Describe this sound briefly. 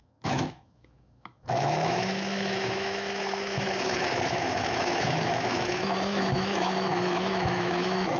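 Immersion blender puréeing soaked cashews with water in a glass measuring jug. Two brief bursts come first.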